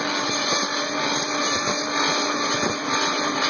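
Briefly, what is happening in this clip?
Klotz lathe running steadily while it cuts a wooden axe handle, a continuous noisy whir of the cutter on wood with a faint steady hum under it.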